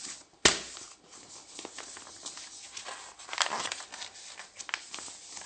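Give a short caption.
Paper game pieces being handled: the board-game rules sheet and the printed game board are unfolded and moved, giving irregular rustling and crinkling.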